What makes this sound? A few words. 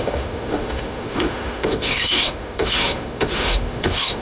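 hand file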